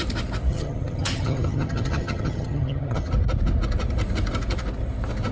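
A large coin scratching the coating off a paper scratch-off lottery ticket in quick, repeated strokes.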